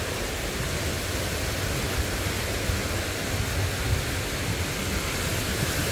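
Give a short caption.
Steady seaside noise of small waves washing on a calm shore, with wind rumbling on the microphone.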